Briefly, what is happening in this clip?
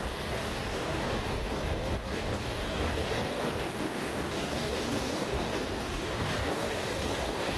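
Norfolk Southern freight train's hopper cars rolling past close by: a steady rumble and rattle of steel wheels on the rails.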